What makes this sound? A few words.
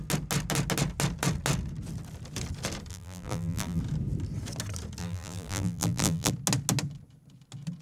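tapping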